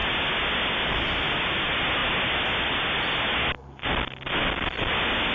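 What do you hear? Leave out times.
Loud, steady static hiss from the FPV video link's audio channel as recorded by the DVR, broken by brief sudden dropouts several times.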